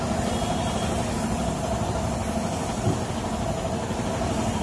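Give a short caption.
Compressed-air paint spray gun hissing steadily as it sprays a coat onto a car's body panel before the final paint, with a steady machine hum underneath.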